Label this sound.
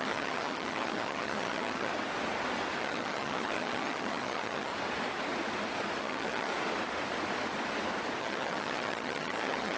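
stream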